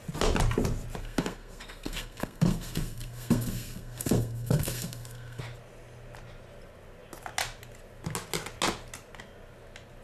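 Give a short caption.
Hands moving and setting down hard plastic card holders and cardboard boxes on a table.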